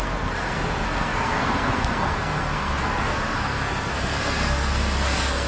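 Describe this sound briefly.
City street traffic.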